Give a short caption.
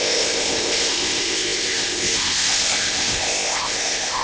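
Electric dog grooming clippers running with a steady hum while shaving off a heavily matted coat.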